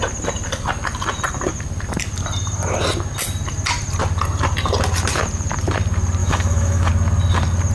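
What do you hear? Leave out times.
A fork clicking and scraping on a metal tray while spicy papaya salad with squid and noodles is picked up and chewed, with many small clinks and mouth sounds.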